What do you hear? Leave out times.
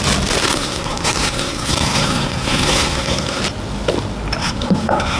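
A utensil scraping, rubbing and knocking against a plastic tub as a thick batter is stirred by hand, with rustles and sharp clicks.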